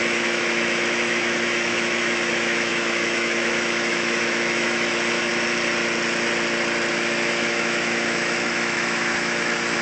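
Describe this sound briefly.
Briggs & Stratton single-cylinder lawn mower engine, converted to run on propane (LPG), running steadily at a constant speed.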